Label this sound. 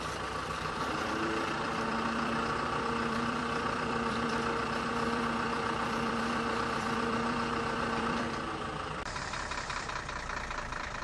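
engine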